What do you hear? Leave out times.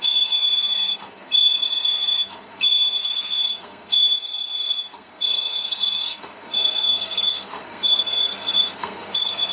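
CNC lathe boring the inside of a turning brass bushing.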